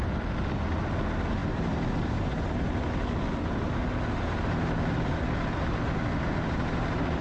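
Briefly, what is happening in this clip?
Motorcycle engine running under way, with steady road and wind noise.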